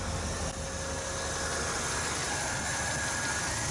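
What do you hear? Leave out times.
1986 Oldsmobile Cutlass Supreme's carbureted engine running on its own after five years parked, now fed by its mechanical fuel pump instead of starter fluid.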